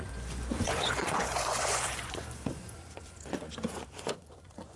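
Water splashing and sloshing as a hooked smallmouth bass thrashes at the surface beside the boat, followed by a few short, sharp knocks about halfway through.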